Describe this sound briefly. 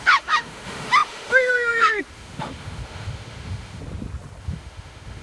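A small dog, the miniature poodle, yapping: about five short, sharp yaps in quick succession.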